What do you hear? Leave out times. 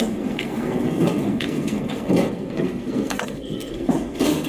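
A car door and a suitcase being handled at a taxi: a few sharp clunks and clicks.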